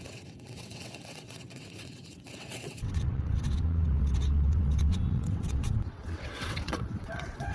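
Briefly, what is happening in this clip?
Village chickens.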